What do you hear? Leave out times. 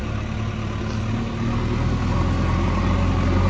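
Diesel engine of a JCB backhoe loader running close by, a steady low note that shifts suddenly in level and pitch a few times.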